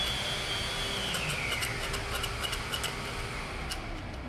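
A rolled-up strip of sandpaper twisted and rubbed inside a drilled hole in a small wooden board, widening the hole for a dowel: a soft, faint scratching, with a few light clicks near the end.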